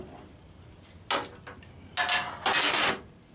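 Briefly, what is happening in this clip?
A metal screw clamp being loosened and taken off a square steel tube on a drill press table: light clicks and scrapes.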